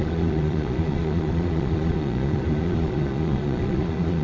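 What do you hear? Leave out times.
Jet airliner's turbofan engines and airflow heard from inside the cabin beside the wing: a steady drone with a constant hum, unchanging throughout.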